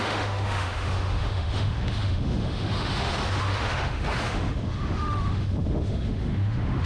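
Water churning and splashing in a pickup truck bed lined with black plastic sheeting, in surges, over a steady low hum and wind on the microphone.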